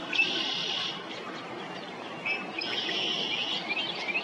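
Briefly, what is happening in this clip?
Songbirds singing: a quick run of short rising chirps.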